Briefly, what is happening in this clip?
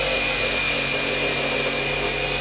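Electric jigsaw cross-cutting a 2x4: the motor starts abruptly and runs at a steady pitch as the blade saws through the wood.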